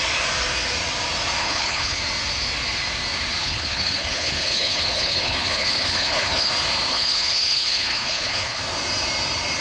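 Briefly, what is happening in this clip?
Boeing 757-200's twin Rolls-Royce RB211 turbofans running at low thrust while the airliner taxis close by: a steady jet roar with a high whine.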